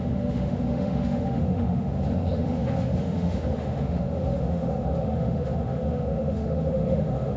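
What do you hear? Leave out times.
Inside a Waratah B-set electric train carriage running: a steady low rumble from the wheels on the rails, with a motor whine that slowly falls in pitch as the train slows toward a station.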